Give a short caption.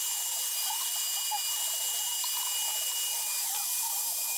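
CNC router spindle running at a steady high-pitched whine as its small bit carves a pocket in a hardwood board.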